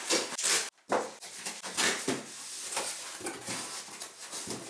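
Cardboard shipping box being opened and handled, its flaps scraping and rustling, with several sharp knocks in the first two seconds and softer rustling after, as a boxed mouse is pulled out.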